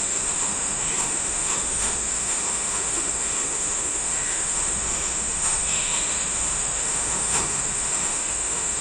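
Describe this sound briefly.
Steady, high-pitched trilling of crickets.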